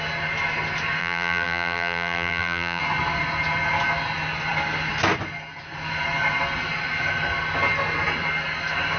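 Steady running rumble and low hum of a moving Russian Railways double-decker passenger train, heard inside its toilet compartment. One sharp knock comes about five seconds in.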